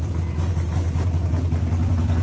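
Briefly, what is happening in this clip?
Small-block Chevy V8 with short open headers, no collectors or mufflers, running at a loud steady idle.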